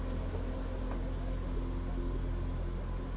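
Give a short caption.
Steady road and engine rumble inside a moving car, an even hum with a low drone underneath.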